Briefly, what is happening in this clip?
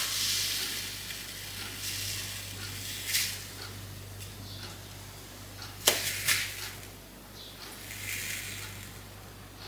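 Granulated sugar poured from a glass jar into a glass bowl in several short pours, each a dry hiss of running grains.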